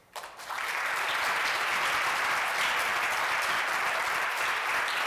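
Audience applauding, starting about half a second in and holding steady and loud.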